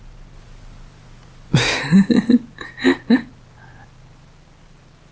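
A young man's close-miked voice making a few short wordless vocal sounds about one and a half seconds in. Near-silent room tone comes before and after them.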